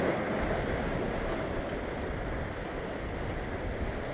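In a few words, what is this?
ocean waves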